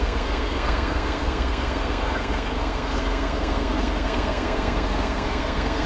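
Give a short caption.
Suzuki Carry kei truck's small three-cylinder engine idling steadily, heard from inside the cab as an even low rumble.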